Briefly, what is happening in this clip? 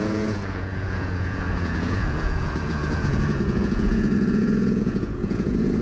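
Yamaha YZ250 two-stroke single-cylinder dirt bike engine running under changing throttle while riding a dirt trail, the revs rising and falling.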